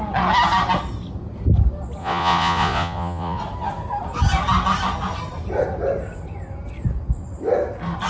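Domestic goose honking: a series of harsh, loud honks about every two seconds, with a couple of brief low thumps in between.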